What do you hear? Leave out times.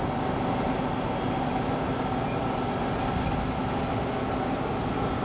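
Neoplan Jumbocruiser articulated double-decker bus cruising at speed, heard inside its upper-deck cabin: a steady drone of engine hum and road noise.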